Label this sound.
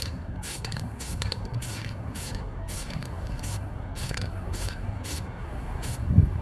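spray can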